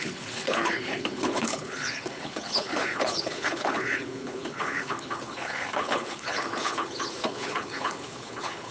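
Irregular clicks, knocks and scraping as the inner and outer air filters of a Kubota M59 tractor are fitted by hand into their air cleaner housing, with one sharp knock near the end.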